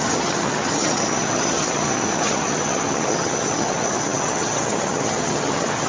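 Insects trilling steadily in a continuous high, finely pulsing buzz, over a steady hiss underneath.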